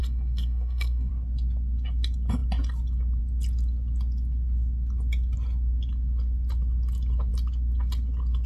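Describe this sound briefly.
A person chewing soft, chewy tteokbokki rice cakes in spicy sauce, with many short, sharp mouth clicks and smacks scattered throughout, over a steady low hum.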